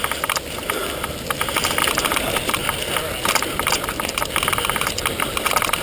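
Mountain bike riding fast down a dirt trail covered in dry leaves: tyres running over the ground and the bike rattling in an irregular stream of small clicks and knocks.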